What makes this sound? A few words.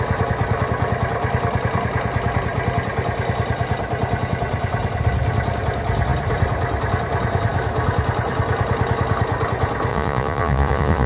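motorcycle engine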